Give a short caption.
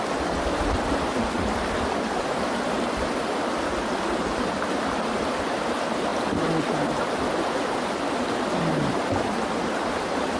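Stream water flowing in a steady rush.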